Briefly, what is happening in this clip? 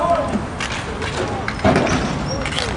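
Roller hockey play: inline skate wheels rolling on the rink surface, with frequent sharp clacks of sticks and puck.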